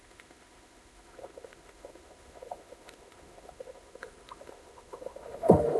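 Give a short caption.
Muffled underwater sound from a diver's camera.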